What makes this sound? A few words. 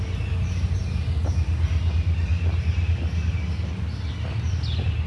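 bird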